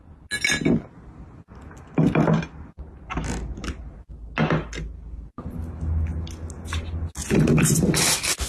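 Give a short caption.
Table and eating sounds: scattered clinks and knocks of dishes and a glass, with several longer crackly bursts of grilled lobster and roast chicken being pulled apart and eaten.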